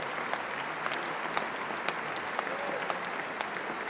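Large crowd applauding steadily in an arena, a dense mass of clapping with sharper individual claps standing out.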